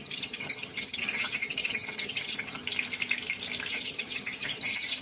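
Batter-coated cauliflower pieces deep-frying in hot oil: a steady, dense sizzle and crackle as the oil bubbles around them.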